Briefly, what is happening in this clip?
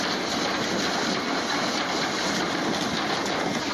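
Diesel engine of heavy earthmoving machinery running steadily under load.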